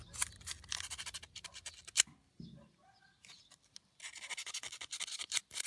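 Sandpaper scratching back and forth over the corroded metal connector pins of a Saeco coffee machine's flow meter, in short strokes, to clean off the corrosion. The sanding pauses for a couple of seconds about two seconds in, then starts again.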